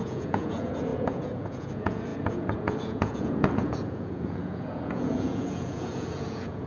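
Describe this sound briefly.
Chalk writing on a chalkboard: scratchy strokes with many short taps and clicks as the chalk meets the board.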